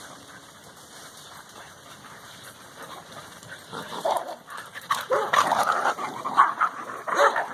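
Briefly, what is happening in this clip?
Several dogs barking and yipping as they play and chase one another.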